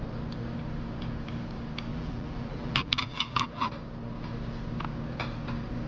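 A quick run of about six light clinks of tableware (chopsticks, dishes or clam shells knocking together), about two and a half seconds in, over a steady low hum.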